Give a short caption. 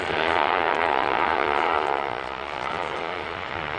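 Airbus A321 jet airliner on its takeoff roll, engines at takeoff power.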